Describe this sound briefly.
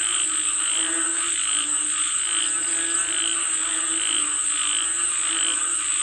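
A dense chorus of frogs croaking, many overlapping pulsed calls repeating without a break. A steady high-pitched whine runs underneath throughout.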